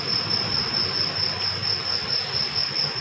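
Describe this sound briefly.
A cricket trilling steadily in one continuous high-pitched tone.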